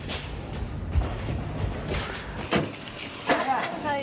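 A car engine running with a steady low rumble, with a few brief voices near the end.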